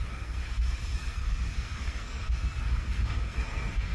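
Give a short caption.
Kiteboard planing across choppy lake water: steady hiss of spray and chop under heavy wind rumble on the action camera's microphone, with a few sharp thumps as the board hits the chop.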